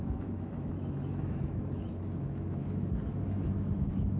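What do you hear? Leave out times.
Ship's machinery during docking: a steady low hum over an uneven rumble.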